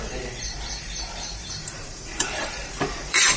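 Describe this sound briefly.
A cooking utensil scraping and scooping through shredded chicken and vegetables in a pan.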